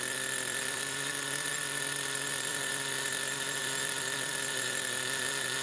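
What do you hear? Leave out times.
A run of light, evenly spaced clicks.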